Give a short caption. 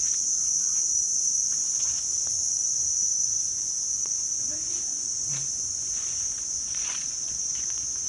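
A steady, high-pitched chorus of insects shrilling in the orchard trees, with faint rustling footsteps on dry leaf litter.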